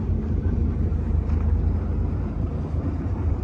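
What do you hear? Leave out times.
Twin Cummins diesel inboard engines of a 2001 Luhrs 40 sportfishing boat idling steadily with an even, low hum. They are running well after starting right up.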